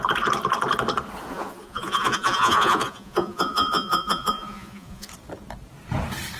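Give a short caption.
Stirring rod clinking rapidly against the inside of a glass beaker as a water and surfactant solution is mixed. It comes in several spells of quick ticking.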